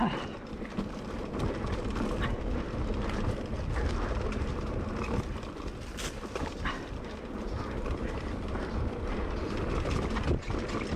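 Mountain bike riding fast down a dirt forest trail: tyres rumbling over the ground and the bike rattling and clattering over roots and bumps, with wind buffeting the microphone. A sharp knock about six seconds in.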